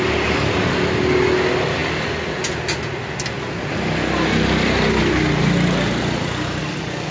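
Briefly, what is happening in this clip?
Road traffic going past.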